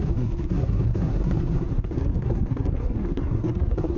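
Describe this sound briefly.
Small fishing boat's engine running steadily at planing speed, with wind and water rushing past the hull.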